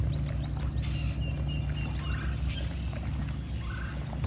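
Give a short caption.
Birds chirping and singing, with trills and repeated high notes scattered throughout, over a steady low rumble.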